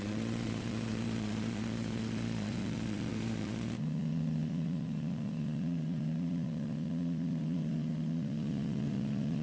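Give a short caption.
A BMW E92 drift car's Mercedes M111 inline-four engine idling steadily.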